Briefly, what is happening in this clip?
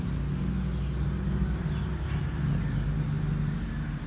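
Backyard dawn chorus.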